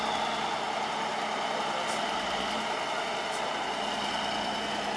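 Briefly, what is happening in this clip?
Tatra 815 8x8 trial truck's diesel engine working under load as the truck crawls over sand mounds.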